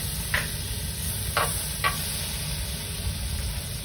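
Butter and minced garlic sizzling steadily in a nonstick frying pan, with a few short clicks of metal tongs stirring against the pan in the first two seconds.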